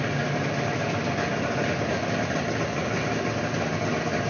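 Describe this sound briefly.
Two Polaris two-stroke triple-cylinder snowmobile engines, a modified 680 and a 600, idling together steadily.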